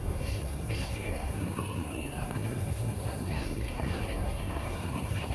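Wild birds chirping and whistling, with short calls and a few held whistles, over a steady high-pitched hiss and a low rumble.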